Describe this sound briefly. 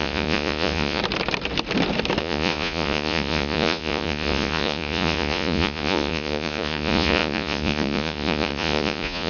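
Hail pelting a vehicle's roof and windshield, heard from inside the cab as a dense, unbroken clatter, with the vehicle's running noise under it.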